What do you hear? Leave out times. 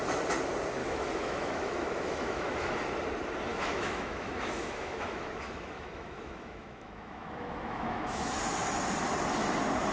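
A New York City subway train of R62A cars pulling out of the station, its running noise building as it picks up speed and moves off.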